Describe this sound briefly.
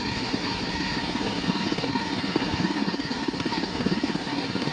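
Steady drone of the HC-130J Combat King II's turboprop engines and rushing air heard from inside the cabin.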